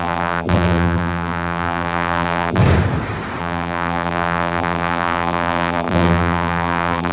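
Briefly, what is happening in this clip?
Aerial fireworks shells bursting overhead: about a dozen sharp booms at irregular gaps.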